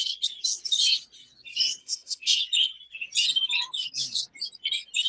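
A flock of exhibition budgerigars chattering, a dense run of quick, high-pitched chirps and warbles that cuts off abruptly near the end.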